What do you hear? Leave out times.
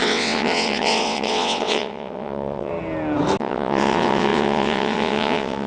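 Car engines running hard and revving as cars pull away along the street.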